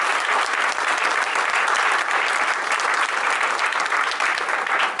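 A large audience clapping in steady applause, dying down at the very end.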